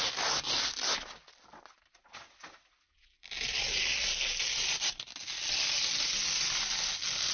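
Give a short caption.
Hook-and-loop (Velcro) strips being peeled apart.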